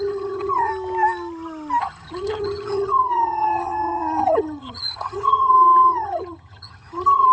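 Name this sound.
dog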